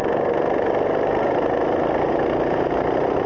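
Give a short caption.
Racing kart engine heard close from on board, running hard under load.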